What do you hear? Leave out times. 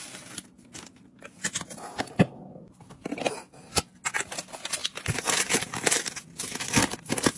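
Handling sounds of restocking glass Mason jars: clicks and knocks of metal lids and glass, and crinkling of a paper bag.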